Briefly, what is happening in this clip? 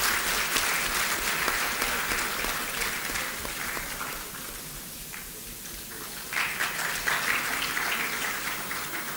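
Audience applauding in two rounds.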